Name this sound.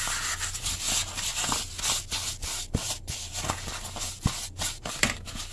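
napkin wiping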